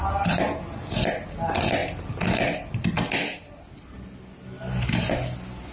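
Kitchen knife slicing a red onion on a wooden cutting board: a run of sharp knife strikes against the board, with a short pause about two-thirds of the way through before the cutting resumes.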